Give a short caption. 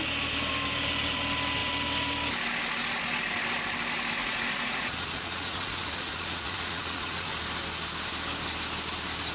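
Heavy military trucks' engines idling and running, a steady mechanical drone that changes abruptly several times where separate clips are cut together.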